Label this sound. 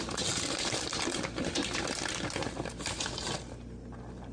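plastic bag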